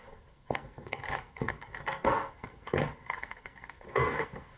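Scissors snipping through a sheet of thin card along a marked line, about six separate snips.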